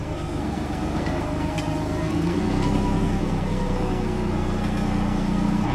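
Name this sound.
tractor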